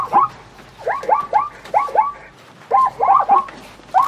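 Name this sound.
sheep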